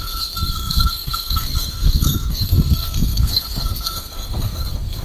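Two bullocks hauling a loaded rubber-tyred cart along a dirt track: an irregular low rumble of the rolling cart and the animals' steps, with a faint steady high ringing over it.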